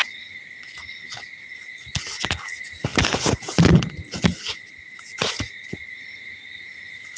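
Phone being handled close to its microphone: a few light clicks, then a cluster of knocks and rubbing in the middle, the loudest knock about three and a half seconds in. Under it runs a faint steady high-pitched tone.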